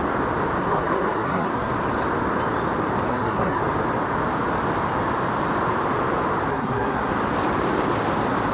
The Drive Moor Crescent Little Moor Highbury Mildmay Road Brentwood Avenue Tankerville Terrace
Cordons espaliers and pleaches
an orchard of pruning
a blue tit flies through
Neatened trees
against the fence
the tumble of water tank compost bin and bug hotels
Gavin May Queen Howgate Wonder
Ouillin’s Gage
Vranja Quince
24 March 2021, ~11:00